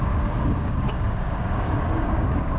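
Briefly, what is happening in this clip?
Steady low rumble of wind buffeting the microphone and tyres rolling on an asphalt path during a ride. A steady hum fades in and out several times.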